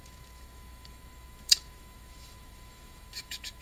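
A single sharp computer-mouse click, then a quick run of fainter clicks near the end, over a steady low electrical hum with a constant thin high tone.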